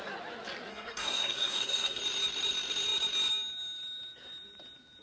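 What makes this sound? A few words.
telephone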